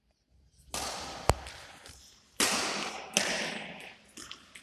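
Badminton racket striking the shuttlecock twice, two sharp cracks about two seconds apart. Each comes amid a burst of rustling, scuffing noise that fades out, and a few lighter taps follow near the end.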